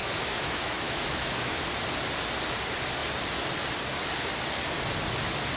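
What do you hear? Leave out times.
Heavy rain falling steadily at night, a loud even hiss with no break.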